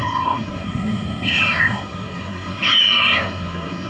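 A calico kitten meowing twice, about a second and a half apart, the second louder and longer. The cries come from a kitten in pain while walking on a swollen hind leg.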